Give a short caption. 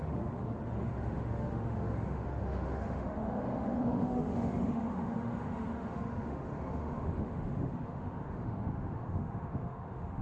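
Road traffic on a multi-lane street passing close by.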